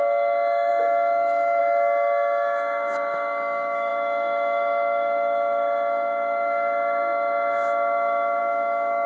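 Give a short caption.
Outdoor civil defense sirens sounding the tsunami warning: a steady, chord-like tone of several pitches held level, neither rising nor falling, with small swells in loudness.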